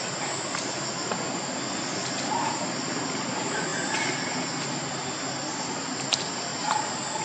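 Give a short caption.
Steady, high-pitched chorus of insects shrilling without a break, with a few faint sharp clicks and short chirps scattered over it.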